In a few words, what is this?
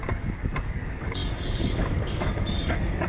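traffic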